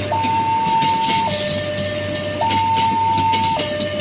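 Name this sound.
level crossing alarm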